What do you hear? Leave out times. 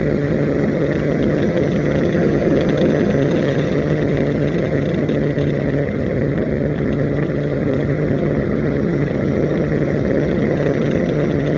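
Steady wind rush and road noise on the microphone while riding along at speed. The rush is deep and dense, with a faint steady high whine above it.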